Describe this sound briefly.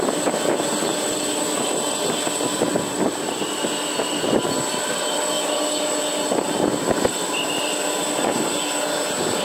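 Steady jet noise from a landing Boeing 777-200LR's two GE90 turbofans, heard at a distance as the airliner comes in, touches down and rolls out, with a thin steady high whine over it.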